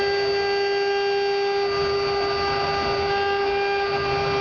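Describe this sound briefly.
Woodworking CNC router spindle running at a steady high-pitched whine while its bit carves a relief into a wooden board, with a rough cutting noise underneath.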